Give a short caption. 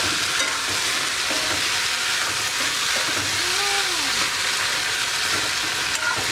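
Black chickpeas and potato pieces sizzling steadily as they fry in a metal kadai, stirred with a metal spatula; a sar-sar frying sound.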